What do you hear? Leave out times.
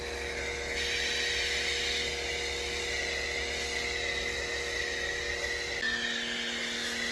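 Pressure washer running steadily with a whine while spraying through a foam cannon.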